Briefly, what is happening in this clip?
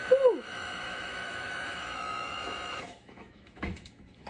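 Electric hand mixer running at low speed, its beaters churning cream cheese and sugar in a glass bowl.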